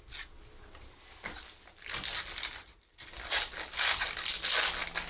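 Foil wrapper of a Panini Donruss basketball trading-card pack being torn open by hand, crinkling in irregular bursts, loudest about three and a half to four and a half seconds in.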